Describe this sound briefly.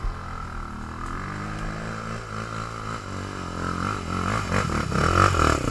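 Sport ATV engines on a rough dirt trail, revving up and down with the throttle.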